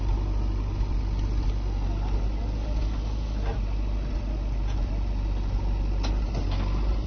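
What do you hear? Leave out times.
Diesel engines of a JCB backhoe loader and a Mahindra tractor running steadily as the backhoe's arm pushes against a loaded tractor trolley.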